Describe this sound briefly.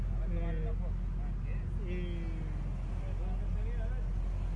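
Boat engine running with a steady low drone.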